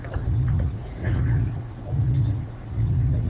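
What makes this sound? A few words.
computer keyboard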